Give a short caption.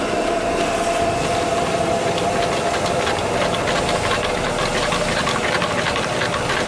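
Steady mechanical running noise, like a motor or machine.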